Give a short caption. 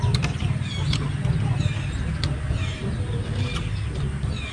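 Birds chirping repeatedly in short falling chirps over a person chewing and eating, with a few sharp clicks.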